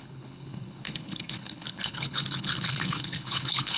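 Liquid poured from a plastic bottle into a plastic tub over a rusty claw-hammer head, splashing. It starts about a second in and grows denser towards the end.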